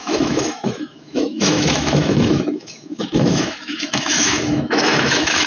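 Packaging being handled: foam sleeves on chair legs and cardboard flaps rustling and scraping in irregular bursts as the legs are lifted out of a shipping box. The loudest rustle comes near the end.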